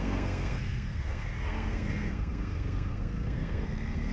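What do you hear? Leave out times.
Honda CRF dual-sport motorcycle's single-cylinder four-stroke engine being ridden, its revs rising and falling through the gears. There is heavy wind rumble on the microphone.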